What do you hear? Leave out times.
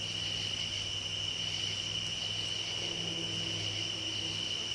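Late-summer night insect chorus.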